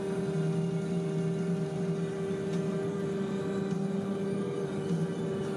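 Engine of a vacuum paver-laying machine running steadily, with a constant held tone over its hum.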